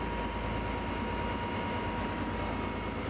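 Boat engine running steadily: a low, even drone with a faint high whine.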